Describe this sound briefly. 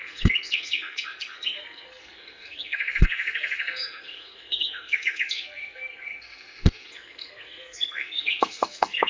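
Small birds chirping and tweeting throughout.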